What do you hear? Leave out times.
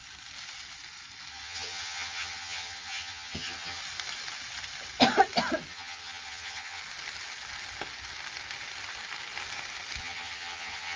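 Cabbage leaves and water spinach sizzling in a frying pan with a chili and shrimp-paste base, stir-fried with a metal spatula.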